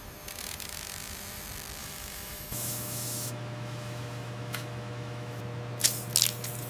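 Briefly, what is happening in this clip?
Hand-held pump spray bottles misting.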